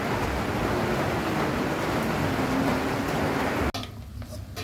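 Steady rain falling on standing floodwater. About four seconds in it cuts off abruptly to the much quieter sizzle of an egg frying in a wok, with a few clicks of a spatula.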